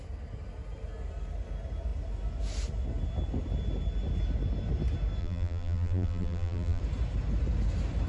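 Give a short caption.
Freight train of covered hopper cars rolling past close by.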